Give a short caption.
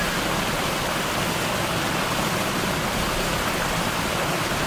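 Small garden cascade: water spilling over several rock ledges into a shallow rocky pool, a steady, even rushing and splashing.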